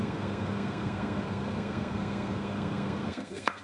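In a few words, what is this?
measuring cup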